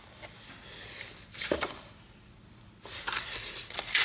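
Old paper certificates being handled and lifted by hand: paper rustling with light clicks, busier toward the end, and a sharp click near the end as the loudest sound.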